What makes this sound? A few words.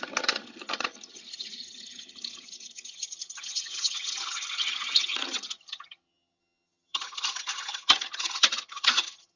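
pouring water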